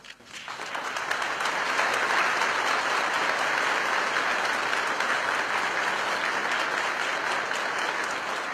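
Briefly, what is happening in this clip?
A crowd applauding steadily in two long rounds.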